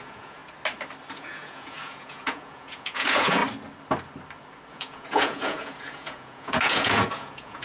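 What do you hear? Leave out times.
A cat scrabbling and jumping up against a computer tower case.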